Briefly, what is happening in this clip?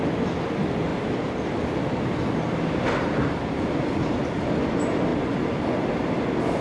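Steady running noise inside a Seoul Metro 2000-series subway car with rheostatic control, rumbling along the track through a tunnel.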